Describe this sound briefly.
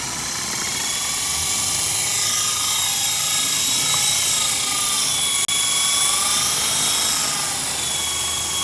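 Esky Honeybee CP2 electric RC helicopter in flight: a high motor-and-rotor whine whose pitch wavers up and down with the throttle.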